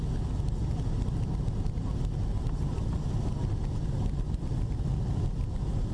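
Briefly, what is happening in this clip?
Steady low cabin rumble of a Boeing 777-300ER on final approach, engine and airflow noise heard from a window seat over the wing, with no changes or sudden events.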